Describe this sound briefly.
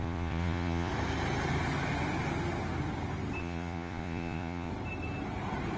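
Takeuchi TL10V2 compact track loader's 92 hp Kubota diesel running steadily.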